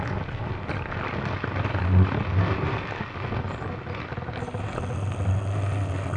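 Experimental guitar played with objects: a dense, rumbling, crackling noise texture over a low hum. A little past halfway, faint steady high tones join in.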